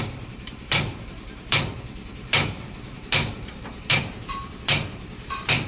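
Steady hammer blows on metal, eight evenly spaced strikes about one every 0.8 seconds, each a sharp knock with a low thud.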